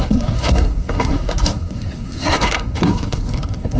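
Gritty bonsai soil mix crunching and scraping as a potted tree is turned and pressed down to seat its roots, with a few sharp knocks, the loudest about three seconds in.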